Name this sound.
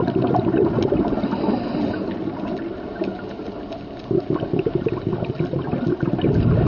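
water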